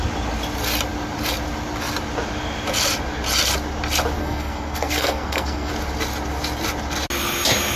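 Hand trowel scraping and smoothing wet concrete, in uneven repeated strokes. Near the end a few sharp knocks follow.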